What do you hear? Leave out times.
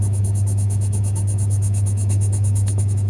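Faber-Castell Polychromos colour pencil scratching across hot-press watercolour paper in short, repeated fur strokes, with a few brief pauses. A steady low hum runs underneath.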